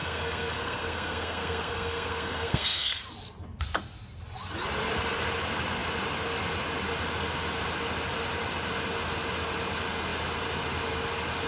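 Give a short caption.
Hebo CNC drilling machine running a flow-drilling cycle on a metal tube: a steady machine noise with a held tone, as the spinning friction drill heats and pierces the tube wall.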